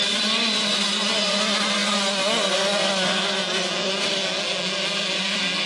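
A pack of 65 cc two-stroke youth motocross bikes revving hard together off the start line and pulling away, their high engine notes overlapping and wavering.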